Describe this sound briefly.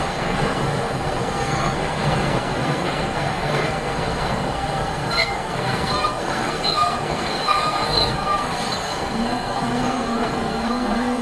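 An R32 subway car running on elevated track, its wheels rolling on the rails.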